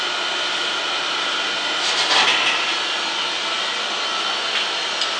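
Acer Supra-618II surface grinder running with its diamond wheel spinning: a steady whirring hum with several fixed tones, and a brief louder hiss about two seconds in.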